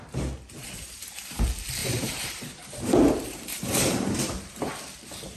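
Crinkling of the paper wrapping on a wooden toy food piece as it is handled and unwrapped, with a single sharp knock about two and a half seconds in.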